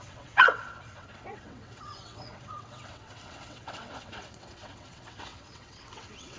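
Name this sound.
dog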